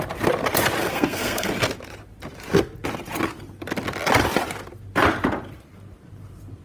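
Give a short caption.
Cardboard box and clear plastic blister tray being handled.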